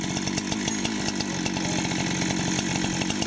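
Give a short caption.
Husqvarna 395XP two-stroke chainsaw on an Alaskan mill ripping a slab lengthwise through a log, running under load with its engine note wavering.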